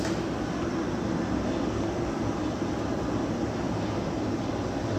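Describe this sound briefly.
R62A subway train pulling out of an underground station.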